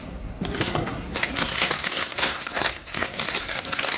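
Plastic ice-cream wrapper crinkling as it is picked up and handled, a dense, irregular run of crackles.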